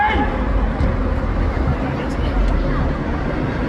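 A brief high-pitched shout from a person's voice right at the start, then a steady low rumble of street noise with faint voices.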